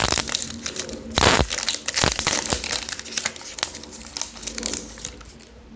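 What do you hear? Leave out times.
A trading-card pack wrapper being torn open and crinkled.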